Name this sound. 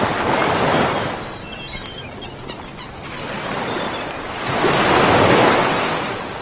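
ocean waves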